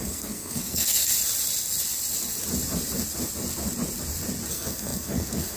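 Food sizzling in a hot pan: a steady high hiss that rises sharply about a second in and holds.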